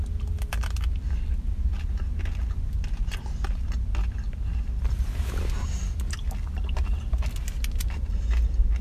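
Mouth sounds of biting and chewing a chocolate-coated ice cream bar with crunchy bits in the coating: a scatter of small crisp clicks and crunches. A steady low rumble runs underneath.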